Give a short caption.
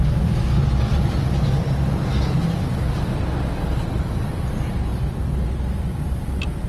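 Cabin sound of a 1934 Packard Eight sedan cruising at about 40 mph: a steady low rumble of road noise and its smooth, quiet 320 cubic inch straight-eight engine.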